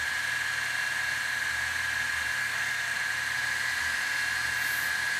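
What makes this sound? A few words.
milling machine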